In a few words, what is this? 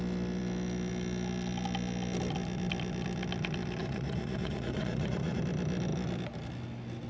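coffee maker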